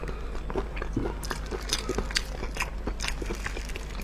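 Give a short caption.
Close-miked biting and chewing of braised pig ear and trotter skin, with many short crisp clicks of teeth and mouth and a few louder chewing bouts.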